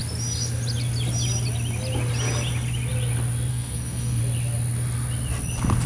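Birds chirping over a steady low hum.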